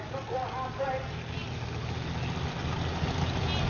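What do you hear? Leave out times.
Drag-racing doorslammer V8 engines revving hard in rising and falling sweeps.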